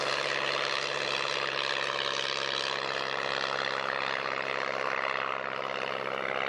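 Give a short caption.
Miles Messenger's 140-horsepower de Havilland Gipsy Major engine and propeller droning steadily as the light aircraft flies past.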